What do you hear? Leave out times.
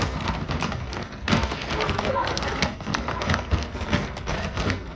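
Soft plastic wet-wipe packet crinkling and rustling in loud spells as it is opened and wipes are pulled out and handled.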